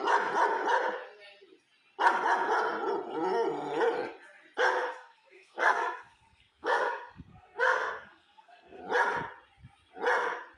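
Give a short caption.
German Shepherd barking repeatedly at a cat outside the window.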